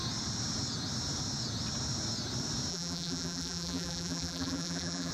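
Motorcycle engines running at low revs, a steady low rumble, with a high buzz pulsing a little slower than once a second above it.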